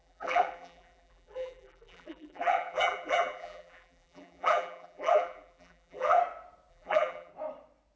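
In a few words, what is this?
dog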